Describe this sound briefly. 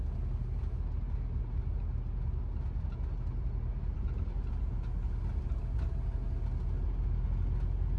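Scania N230UB OmniCity bus's diesel engine running steadily.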